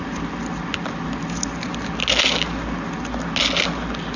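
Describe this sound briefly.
Fingertip pressing and crumbling coarse paradichlorobenzene mothball crystals: faint, crisp crackling throughout.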